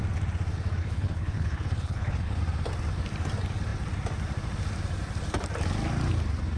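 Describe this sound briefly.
Bajaj Pulsar NS200's single-cylinder engine running at low speed, heard from the rider's seat as the bike crawls over a rough, grassy trail.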